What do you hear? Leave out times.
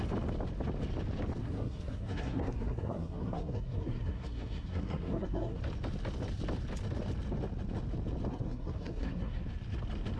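Loud, steady rumble of wind buffeting the microphone on a moving boat, heaviest in the low end with no let-up.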